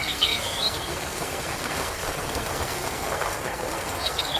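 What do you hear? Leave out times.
A steady wash of sea water lapping.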